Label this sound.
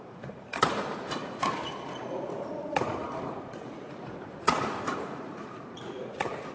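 badminton racket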